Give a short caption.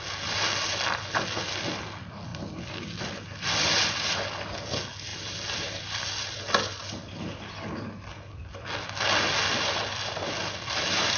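Soap-soaked sponges squeezed and kneaded by hand in thick suds.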